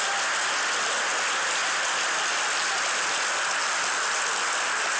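A large audience applauding steadily, a dense, even sound of many hands clapping.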